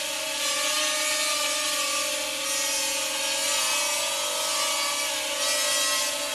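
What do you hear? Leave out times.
Parrot Rolling Spider minidrone's four small propeller motors whining steadily as it hovers, the pitch wavering slightly as it is steered.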